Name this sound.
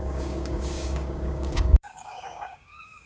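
hum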